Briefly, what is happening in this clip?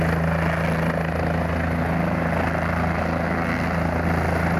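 Medical helicopter's turbine engine and main rotor running on the ground before liftoff: a loud, steady drone.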